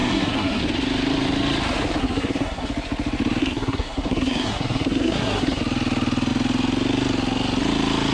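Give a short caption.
Beta RR 450 enduro bike's single-cylinder four-stroke engine running at low to middle revs while it is ridden slowly over rocky trail, the revs rising and easing off with the throttle.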